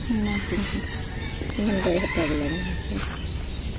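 A rooster crowing faintly, over a steady high-pitched insect drone, with faint voices now and then.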